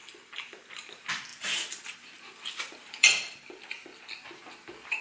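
Metal fork clinking and scraping on a ceramic plate, with chewing and mouth sounds of someone eating rice, in a few irregular short sounds; the loudest, sharpest one comes about three seconds in.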